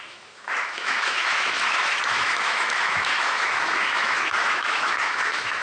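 Audience applauding, starting about half a second in and dying away near the end, with a few sharper single claps standing out.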